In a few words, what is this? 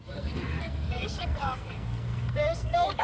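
dog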